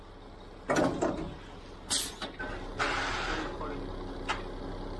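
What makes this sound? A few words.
concrete scraping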